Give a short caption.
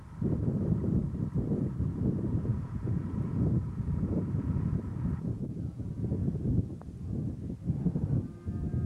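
Wind buffeting the camcorder microphone: a loud low rumble that rises and falls in gusts.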